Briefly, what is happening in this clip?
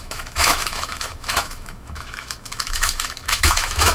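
Foil trading-card pack wrappers crinkling and tearing as packs are opened by hand, in irregular bursts on and off.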